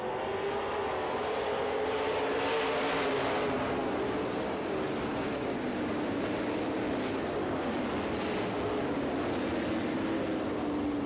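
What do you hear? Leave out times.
A pack of USRA B-Modified dirt-track race cars at racing speed, their V8 engines rising and falling in pitch as the field circles the oval.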